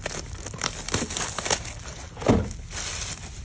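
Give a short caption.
A cardboard booster box and its plastic wrapping being handled and pulled open by hand: crinkling, tearing and scraping.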